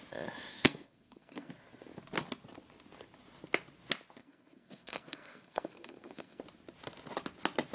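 Plastic blister packaging being pulled open off its cardboard card, crinkling and crackling with irregular sharp clicks.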